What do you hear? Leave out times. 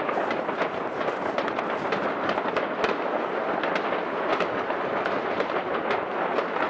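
Dense, continuous barrage of many fireworks and firecrackers going off together: a nonstop mass of crackling, pops and bangs.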